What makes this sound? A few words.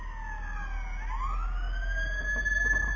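siren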